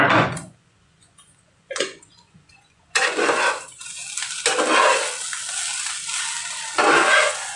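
Fried rice sizzling in a nonstick frying pan as a metal spatula stirs and scrapes it in slow strokes, one about every second and a half to two. Before the stirring starts, there are a couple of loud knocks about half a second in, then a short silent gap.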